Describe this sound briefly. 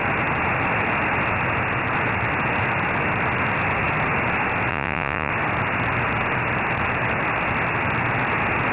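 Steady, loud shortwave static: the hiss of an AM receiver tuned to 15476 kHz, with no programme heard through it. The station's signal is at the noise floor.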